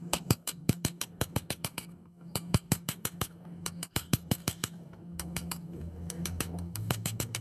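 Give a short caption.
A chisel ground from an old flat spade drill bit cutting a hinge recess into a wooden board.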